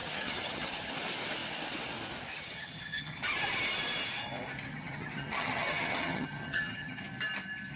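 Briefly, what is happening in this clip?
Diesel locomotive and passenger coaches passing close by: a loud, dense rumble and rush of wheels on rail.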